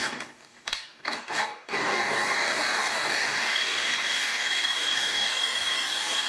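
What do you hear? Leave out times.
Power drill boring into a hard plastic flood tray.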